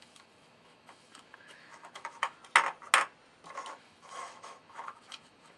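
Knife tip clicking and scraping against the thin aluminium top of a soda can as small air holes are punched through it, with two sharper clicks about three seconds in.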